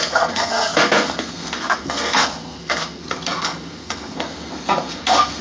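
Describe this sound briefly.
Metal spoon clinking against a ceramic serving dish.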